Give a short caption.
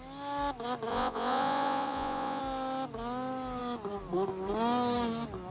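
Ski-Doo mountain snowmobile engine revving up and down repeatedly as the rider works the throttle through deep powder.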